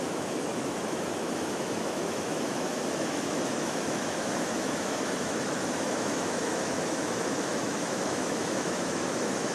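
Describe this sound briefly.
Fast river water rushing over rocks and a stepped weir cascade: a steady, even rush of water.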